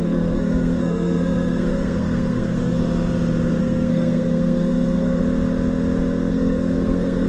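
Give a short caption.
Suzuki Bandit 600's inline-four engine and exhaust running at steady riding revs.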